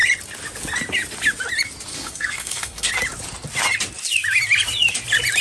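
Poultry and other birds in the shed calling: a scatter of short, high chirps and clucks with no steady pattern.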